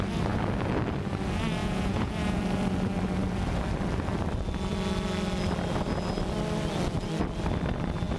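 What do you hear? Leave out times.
Quadcopter drone's motors and propellers humming steadily, heard close up from the onboard camera, with wind rushing on the microphone.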